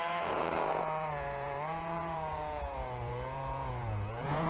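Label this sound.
chainsaw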